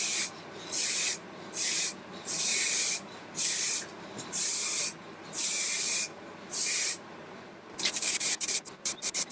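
Aerosol spray can spraying in a regular run of short hissing bursts, roughly one every second, then a quicker, stuttering series of very short spurts near the end.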